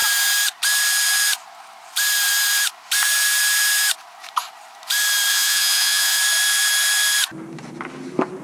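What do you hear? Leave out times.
Cordless rotary tool with a wire wheel brush, switched on and off in about six short runs of a steady high whine, scrubbing rust off small bolts. The last run is the longest.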